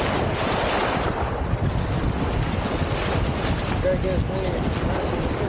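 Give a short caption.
Small lake waves breaking and washing up over a pebble shore, heavily covered by wind buffeting the microphone.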